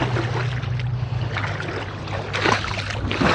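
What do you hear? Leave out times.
Feet wading and splashing through shallow seawater.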